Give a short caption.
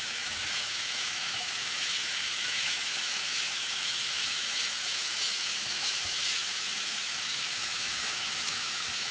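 Snap peas, carrots, bell pepper and onion sizzling steadily in a hot stainless steel sauté pan as they are stir-fried.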